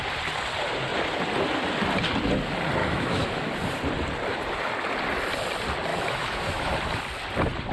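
Wind buffeting the microphone and water rushing and splashing along the hull of a National 18 sailing dinghy under way in choppy sea, a steady noisy rush with a short knock near the end.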